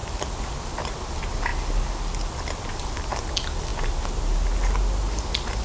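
Fingers pulling apart a cream puff glazed with pink chocolate, with many small crackles and clicks from the pastry shell and glaze, then biting into it near the end. A low steady hum lies under it.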